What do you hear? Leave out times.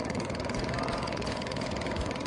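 Small wooden fishing boat's engine running steadily under way, a fast even putter.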